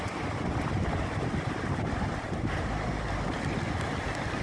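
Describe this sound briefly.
Storm wind buffeting the microphone: a rough, fluttering rumble that rises and falls with the gusts.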